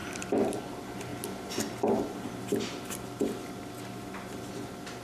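Light clicks and knocks from a Ruger PC Carbine's trigger group being handled and fitted by hand as the trigger spring is seated. There are a handful of short, irregularly spaced knocks, then a sharper click right at the end.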